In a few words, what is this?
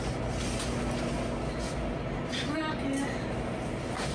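room tone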